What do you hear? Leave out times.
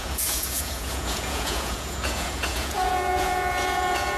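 Freight train passing.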